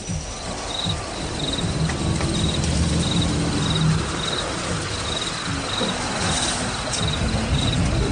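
Crickets chirping in a steady rhythm, about one and a half chirps a second, over an even hiss and a low rumble. The sound cuts off abruptly near the end.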